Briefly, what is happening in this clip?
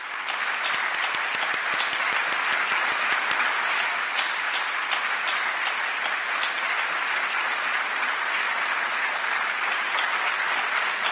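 Large audience applauding.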